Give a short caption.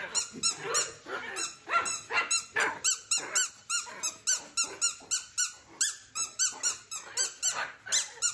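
Spiky squeaky ball toy squeezed over and over, squeaking in quick short bursts.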